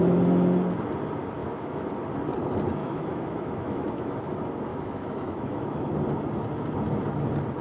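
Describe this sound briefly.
Ferrari California T's twin-turbo V8 running with the car under way, over road and tyre noise.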